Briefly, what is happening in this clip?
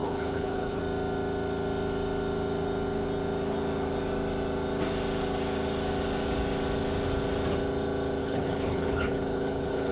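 Steady hum of a Keihan 3000 series electric train's onboard equipment, heard inside the passenger car as it stands with doors closed before departure.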